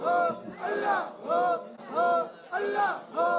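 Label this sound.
chanting crowd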